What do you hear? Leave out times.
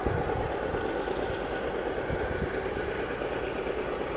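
Diesel engines of BNSF GE road locomotives heading a grain train, running with a steady drone made of several held tones.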